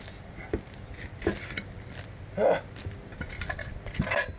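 Metal clanks and clinks from a homemade manual tire changer as its bead-breaker lever is worked down against a big truck tire, at irregular intervals, the loudest near the end.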